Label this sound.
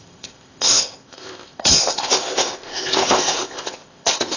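hand tools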